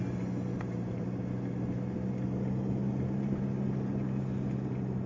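Vehicle engine running with a steady low drone and road noise, heard from inside the vehicle as it drives along a rough, bumpy road under construction.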